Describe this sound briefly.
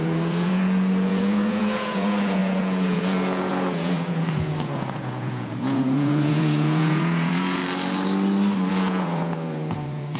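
Mini Moke's BMC A-series four-cylinder engine revving hard and easing off again and again as it is driven through the corners of a cone course, its pitch rising and falling several times.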